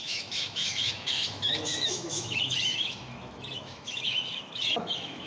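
A cage full of budgerigars chattering and squawking in rapid, overlapping calls, with a short knock about four and a half seconds in.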